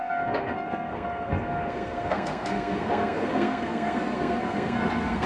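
Hankai Tramway Mo161-type tram car 162 passing close by, its wheels clacking over rail joints and points in several sharp clicks. A steady high tone fades out about halfway through, and a lower hum builds near the end.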